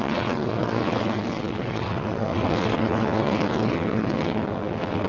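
F-22 Raptor fighter jet flying overhead: steady, dense jet engine noise from its twin turbofans.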